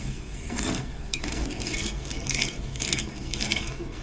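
Wooden spatula stirring boiling sugar syrup in an aluminium kadai, scraping across the pan in repeated strokes about twice a second. The syrup is being cooked down toward one-string consistency.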